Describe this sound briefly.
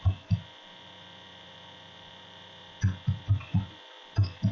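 Computer keyboard keystrokes: about a dozen short, dull taps in small clusters as a six-digit code is typed, over a steady electrical hum.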